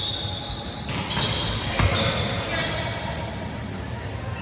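Indoor volleyball game in a gym: several sharp ball hits, the loudest about one and a half seconds in, with short high sneaker squeaks on the court floor and players' voices in the background.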